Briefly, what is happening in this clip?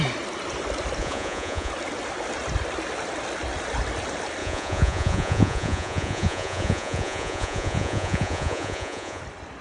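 Shallow river water running and trickling over stones, a steady rushing hiss, with a few low bumps on the microphone.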